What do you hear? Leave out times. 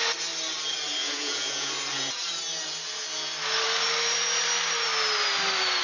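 Electric angle grinder with a thin cutoff wheel cutting through rusty body sheet steel on a Datsun 510: a high motor whine over a harsh cutting noise. The pitch sags each time the wheel bites into the metal and rises again as it frees.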